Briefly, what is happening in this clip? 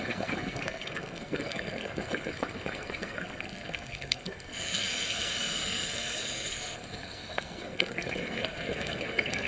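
Scuba diver breathing through a regulator underwater.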